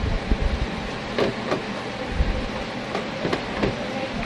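Scattered light clicks and a few dull bumps of a screwdriver and hands working on an Epson LX-310 dot-matrix printer's case while its cover screws are taken out, over a steady background hiss.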